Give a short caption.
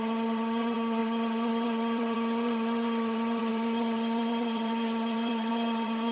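Jointer cutterhead of a GIBEN combination woodworking machine running empty with a steady whine.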